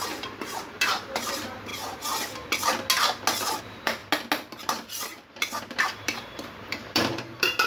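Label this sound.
ladle and pan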